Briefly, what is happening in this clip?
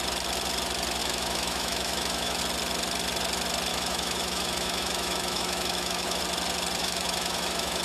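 A small machine running steadily, with a fast, even knocking and a constant hum that do not change.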